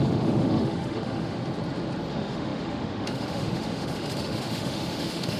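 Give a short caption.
Heavy rain pounding on a pickup truck's roof and windshield, heard from inside the cab, with tyres hissing on the flooded highway.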